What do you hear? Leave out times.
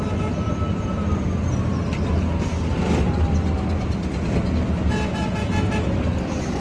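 Busy, crowded street traffic: engines running and vehicle horns honking again and again.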